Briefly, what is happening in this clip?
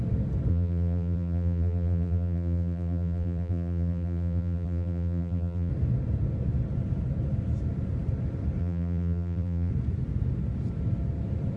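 Inside the cabin of a Boeing 787-8 Dreamliner during takeoff and initial climb: a steady low rumble from its GEnx-1B turbofan engines at takeoff power, mixed with airflow noise. A few faint steady whine tones sit over the rumble.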